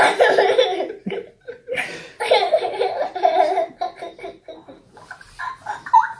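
A young boy laughing hard in bursts with short breaks, ending in a rising squeal.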